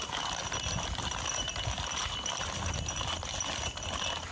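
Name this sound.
garden cultivator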